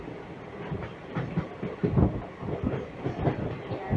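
Express passenger coach running at speed, heard from its open doorway: wheels rumbling and clattering over the rail joints, with a louder cluster of clatter about halfway through.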